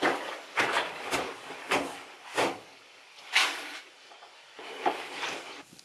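Dry feed being scooped and poured into a plastic bucket: about seven short, noisy pours, half a second to a second apart.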